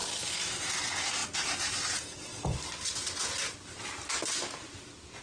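Marker tip rubbing and scratching along a vinyl floor plank as a cut line is drawn, with a dull knock about halfway through and a few sharp scrapes later on.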